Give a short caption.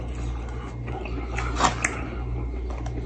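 Close-up chewing of crispy breaded fried zucchini: soft crunches and wet mouth clicks.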